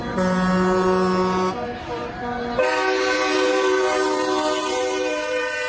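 Semi truck's train-style air horn blowing several long blasts at different pitches. The last blast is held about three seconds and cuts off sharply near the end.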